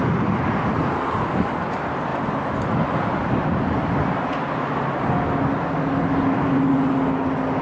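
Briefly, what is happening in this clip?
Vehicle engines running, with steady traffic noise.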